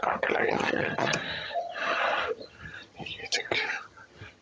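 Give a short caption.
Whispered speech: a man whispering in short, broken phrases.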